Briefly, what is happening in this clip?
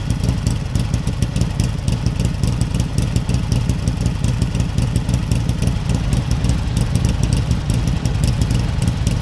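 1971 Harley-Davidson XLH Sportster's Ironhead V-twin idling steadily and loudly, its even, rapid firing pulses heavy in the low end. The owner believes the engine has higher-than-stock compression and more aggressive cams.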